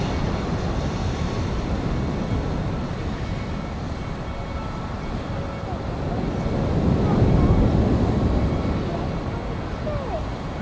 waves at West Bay 2
WLD 2011, very distant sound of church bells. Kid saying my shoe is stuck.